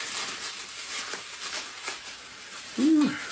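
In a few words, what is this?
packaging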